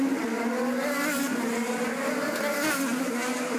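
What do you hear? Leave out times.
Indy car race engines running loud at a street circuit, the engine note rising and dipping as the cars accelerate, shift and pass.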